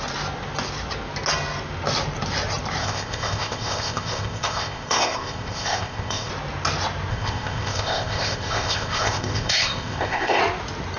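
A metal spoon stirring and scraping a thick milk and milk-powder mixture in a metal kadai, with scattered clinks of the spoon against the pan, the sharpest near the end. A low steady hum lies underneath.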